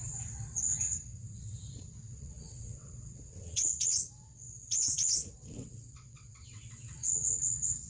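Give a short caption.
Male blue-crowned hanging parrot (serindit) calling: shrill, very high-pitched chirps.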